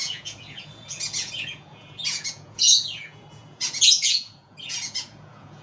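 Small pet parrots, a ringneck parakeet and a cockatiel, giving short high chirps and squawks, about six calls spaced roughly a second apart.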